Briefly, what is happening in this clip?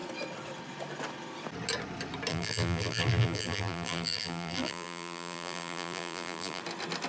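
Hand-tool handling on a steel drill jig and brake drum.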